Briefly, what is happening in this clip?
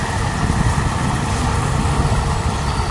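Outboard motor running on a passing long wooden river boat.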